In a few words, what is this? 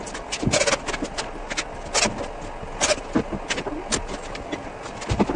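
recliner mechanism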